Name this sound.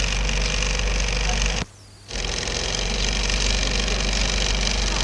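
hum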